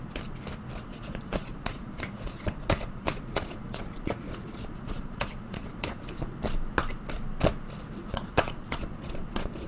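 A deck of oracle cards being shuffled by hand: a run of quick, irregular card clicks and flicks.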